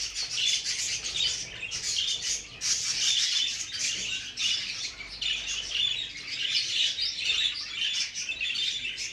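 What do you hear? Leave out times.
Many budgerigars chattering and warbling at once: a dense, continuous, high twittering with no pauses. It is the mating chatter of budgies kept in breeding cages.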